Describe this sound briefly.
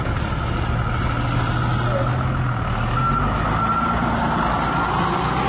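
Cummins 24-valve diesel in a rear-engine school bus idling with a steady low hum. A steady high-pitched tone sounds over it.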